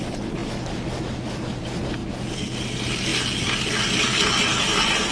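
Small spinning reel on an ice-fishing rod being cranked to bring up a hooked perch: a steady whirring hiss that starts about halfway through and grows a little louder.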